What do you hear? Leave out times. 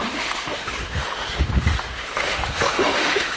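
Legs in waders sloshing and swishing through creek water, step by step.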